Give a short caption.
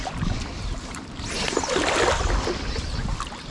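River water sloshing and splashing close by, stirred by a hand releasing a smallmouth bass at the surface, with irregular trickles and small splashes over a low rumble of wind on the microphone.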